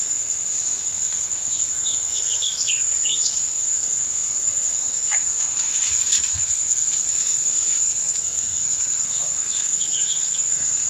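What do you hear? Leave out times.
Outdoor ambience: a steady high insect drone, with a few short bird chirps.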